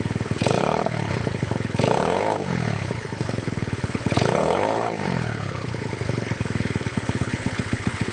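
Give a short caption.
GY6 80cc big-bore scooter's single-cylinder four-stroke engine, fitted with a Mikuni flat-slide carburettor.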